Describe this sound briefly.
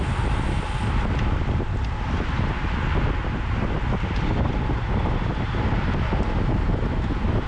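Wind buffeting the microphone of a camera on a bicycle at racing speed: a loud, steady rushing noise, heaviest in the low end, with a faint steady tone running underneath.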